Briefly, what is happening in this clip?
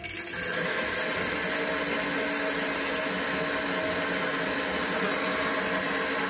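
Hedone Honne electric coffee grinder running, grinding coffee beans into a portafilter: a steady motor hum with the rush of the burrs.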